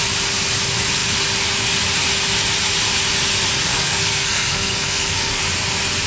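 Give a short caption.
Plasma cutting torch on a CNC gantry cutting machine, cutting through steel plate: a steady hiss with a constant low tone beneath it and a few faint ticks.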